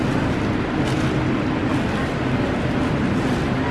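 Steady background din of a busy warehouse store: a constant low hum under an even wash of noise, with one brief click about a second in.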